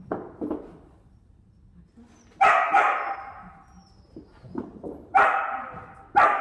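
A dog barking loudly four times: two quick barks about three seconds in, then two more about a second apart near the end. Each bark echoes in a large hall.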